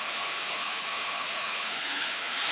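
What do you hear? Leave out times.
Quanser 3DOF helicopter's two propeller motors whirring with several steady tones.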